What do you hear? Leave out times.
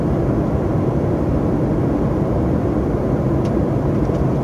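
Steady cabin noise of a Boeing 737-400 in flight: a loud, even rush of its CFM56-3 jet engines and airflow, heard from a window seat over the wing.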